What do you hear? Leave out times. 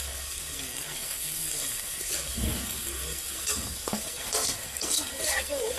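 Onion leaves and coriander leaves frying with a steady sizzle in a black wok, stirred with a metal spoon.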